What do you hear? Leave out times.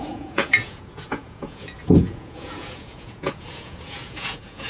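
Handling noise from a cast iron level on a workbench.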